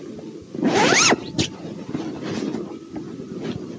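A recording made at a post office counter, played back: muffled room noise with a few faint knocks. About a second in, a short sound rises and then falls in pitch.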